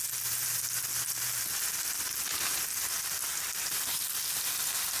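Flour-coated stuffed potato croquettes (papas rellenas) sizzling steadily as they fry in hot olive oil in a pan, with scattered crackles, one sharper crackle about halfway through.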